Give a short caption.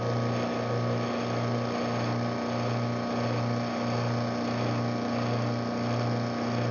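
Metal clatter and knocks as aluminium strips are set in a milling-machine vise.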